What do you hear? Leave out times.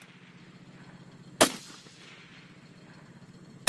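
Rock River Arms AR-15 rifle fired semi-automatically: a string of about twenty single shots, each cracking and trailing off in an echo.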